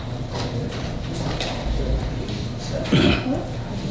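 A single short cough about three seconds in, over quiet room noise with faint scattered clicks.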